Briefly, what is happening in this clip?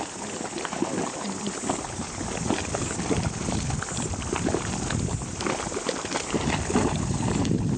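Geothermal hot pool bubbling and popping continuously as gas wells up through vents in its bed.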